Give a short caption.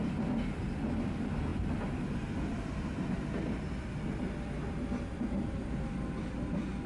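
Onboard running sound of a Nagoya Municipal Subway 2000 series train with Mitsubishi GTO-VVVF traction inverters. The inverter whine rises slowly in pitch as the train runs, over a steady rush from the car's very loud air conditioning.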